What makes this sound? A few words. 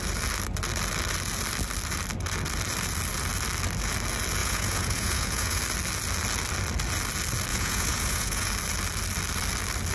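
welding arc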